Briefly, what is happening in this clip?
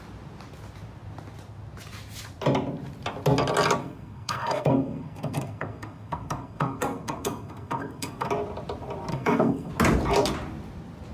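Knocks and rattles of a key working the trunk lock of a 1969 Dodge Super Bee.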